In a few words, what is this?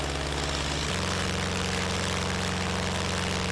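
airboat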